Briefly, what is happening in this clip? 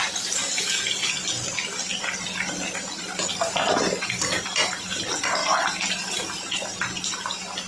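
Half-boiled baby potatoes deep-frying in hot oil: steady sizzling and bubbling, dotted with many sharp crackles and pops.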